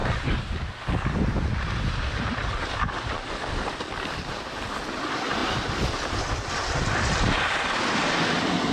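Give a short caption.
Wind buffeting a moving action camera's microphone during a downhill ski run, with the steady hiss and scrape of skis on hard-packed snow.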